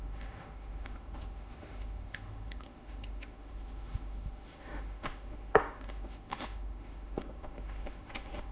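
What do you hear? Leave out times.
Close-miked chewing and crunching of bánh khọt, crispy-fried Vietnamese mini pancakes topped with shrimp: a continuous run of small mouth clicks and crunches.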